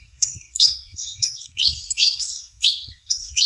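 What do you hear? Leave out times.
Saffron finches chirping and singing.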